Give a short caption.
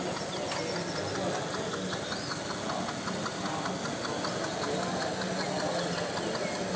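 Model train running on an exhibition layout: a steady mechanical running sound with rapid, regular clicking, over a murmur of voices.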